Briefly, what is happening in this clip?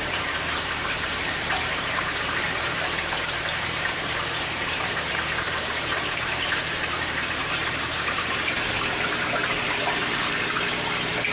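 Aquarium water trickling and dripping, with small ticks of drops and bubbles, over a steady low hum of running equipment.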